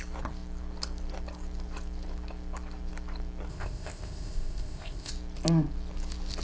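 Close-miked eating sounds: a fork clicking and scraping through fried rice in a clear plastic tray, with mouth and chewing noises as small, irregular ticks. A brief hummed voice sound comes near the end.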